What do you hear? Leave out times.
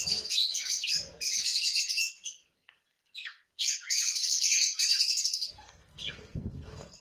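A flock of budgerigars chirping and chattering in several bursts.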